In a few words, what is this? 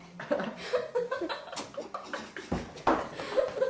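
laughter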